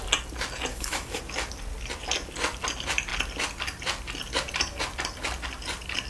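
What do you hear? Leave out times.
Close-miked eating: chewing and biting of spicy braised beef short ribs, cabbage kimchi and glass noodles, full of small wet clicks, with a metal spoon and chopsticks knocking on the dishes now and then.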